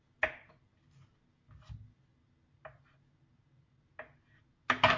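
A small kitchen knife clicking against a wooden board as it cuts slits around the edge of a ring of dough: a few separate light clicks, then a louder cluster of knocks near the end.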